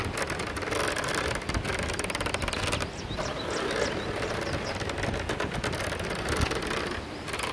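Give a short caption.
Fingertips and nails scratching and rubbing on a trampoline's mesh safety net: soft, continuous scratchy texture with many small crackles. A few faint bird chirps sound now and then.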